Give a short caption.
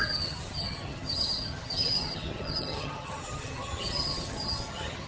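Birds calling.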